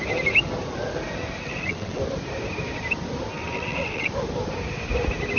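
Birds known locally as al-yal calling at night: five repeated trilled calls, each ending in a short upward flick, with fainter lower calls beneath.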